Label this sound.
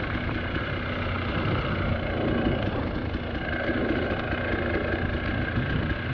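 dirt bike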